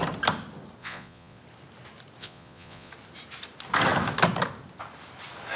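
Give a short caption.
A wooden door being opened and shut.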